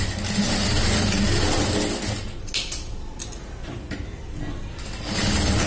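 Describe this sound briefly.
Industrial sewing machine running in several short stitching runs along a straight seam, stopping and starting between them.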